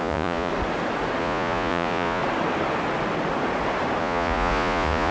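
Wind blowing steadily through conifer trees, an even hiss with no distinct events.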